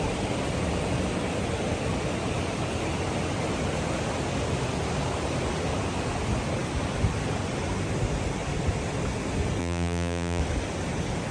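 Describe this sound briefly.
Steady rushing hiss of falling and flowing water from a waterfall and its rocky stream.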